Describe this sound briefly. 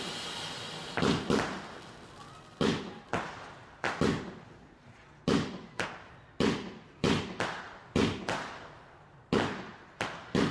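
Firework ground fountains hissing steadily.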